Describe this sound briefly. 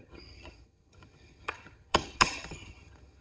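Tow-mirror replacement glass being pressed onto the power-mirror motor mount, snapping into place with a string of sharp plastic clicks.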